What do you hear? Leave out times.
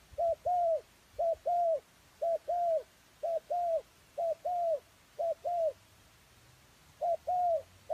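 Spotted dove cooing.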